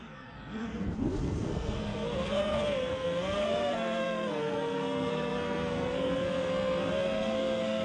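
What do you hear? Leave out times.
Quadcopter's electric motors and propellers whining, the pitch rising and falling with the throttle.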